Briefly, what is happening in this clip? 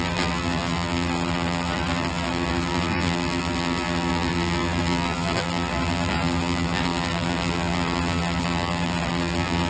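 Regon R1 firewood processor running steadily, a constant engine drone.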